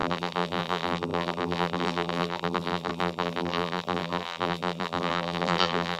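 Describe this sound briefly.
Oxy-acetylene torch flame burning with a steady rushing hiss as it heats a polished steel hammer to hot-blue it, with a few light metallic clicks from a wrench on the bolt in the hammer's head.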